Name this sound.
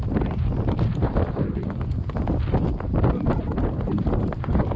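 wind noise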